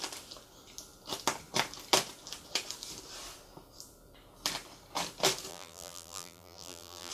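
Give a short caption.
Cardboard parcel being opened with a snap-off utility knife: the blade slitting packing tape and cardboard, tape crackling as it peels away, and the box being handled, in irregular scrapes and crackles.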